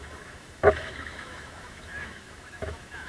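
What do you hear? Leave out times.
Kayak paddle strokes dipping and splashing in river water, quiet, with a few sharp knocks scattered through.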